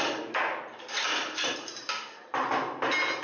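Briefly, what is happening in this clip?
AK-74 assault rifle being field-stripped by hand: a quick run of sharp metallic clacks and clicks as steel parts are pulled free and set down on the table.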